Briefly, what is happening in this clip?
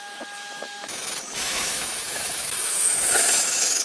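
Hand-held turning tool cutting into a large log spinning on a wood lathe: continuous scraping with rapid chatter as wood is stripped away.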